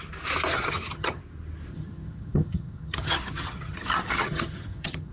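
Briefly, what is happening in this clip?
A small screwdriver and hands working on the plastic case of a transistor radio being taken apart.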